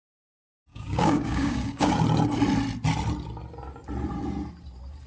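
Lion roaring: a loud, rough roar starting about a second in, broken off twice, then trailing into quieter, deeper rumbling grunts.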